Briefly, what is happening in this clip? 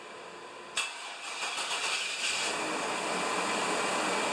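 A 1990s Chevrolet pickup's engine cranking with a hesitation.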